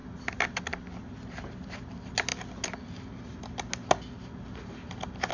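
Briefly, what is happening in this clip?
Small Phillips screwdriver turning out the little screws of a MacBook Pro's aluminium case: scattered, irregular light clicks and ticks of the driver tip and screws against the metal, in small clusters with pauses between.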